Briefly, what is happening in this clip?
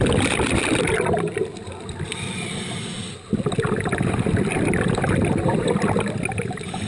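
Muffled underwater noise picked up by a camera in a waterproof housing.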